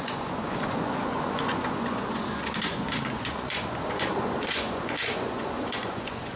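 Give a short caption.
A stock tool unscrewing the stock bolt of a Merkel RX Helix rifle: irregular light clicks and ticks over a low, steady rubbing.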